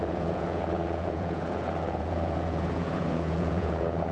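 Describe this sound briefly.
NH90 helicopter hovering: the steady beat of its main and tail rotors over the whine of its twin turbines, holding a hover while carrying a vehicle slung underneath on a cable.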